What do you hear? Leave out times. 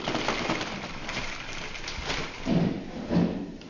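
Workshop handling noise: a string of knocks, clatters and scraping as a gloved worker moves tools and plastic buckets about.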